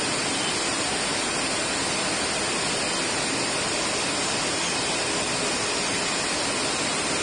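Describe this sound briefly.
Steady hiss of a compressed-air blast clearing chips, over a Deckel FP4A mill cutting 4140 steel with an 8 mm roughing endmill on an adaptive toolpath at full 21 mm depth.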